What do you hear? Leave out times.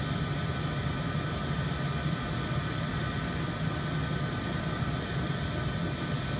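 Jet turbine running at a steady pitch, a constant high whine over a low rumble, around an F-4E Phantom with its ground start cart hooked up.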